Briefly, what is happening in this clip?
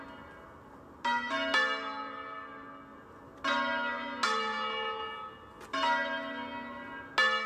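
Three church bells in A, cast by Carlo and Giuseppe Bonavilla in 1798, swinging in a full peal (distesa) that calls to mass.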